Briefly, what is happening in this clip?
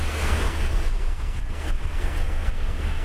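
Wind buffeting the microphone as a steady low rumble, over the wash of choppy water against a ship's hull.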